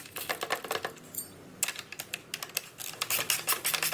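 Ratchet spanner clicking in quick runs as a nut on the go-kart's rear bar mount is tightened, with a short pause about one and a half seconds in.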